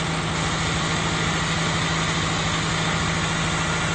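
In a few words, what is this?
engine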